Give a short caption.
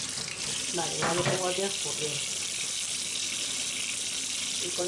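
Kitchen tap running steadily into a stainless steel sink, the stream splashing over plastic parts being rinsed under it. Its sound briefly changes a few times as hands and parts move in and out of the stream.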